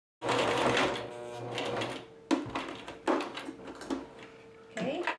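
Electric home sewing machine running as it top-stitches along the seam where a fabric cuff joins the denim leg. It cuts in suddenly about half a second in and runs for about two seconds, followed by two sharp clicks.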